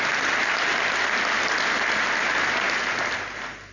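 An audience of seated deputies applauding, a steady patter of many hands clapping that fades out near the end.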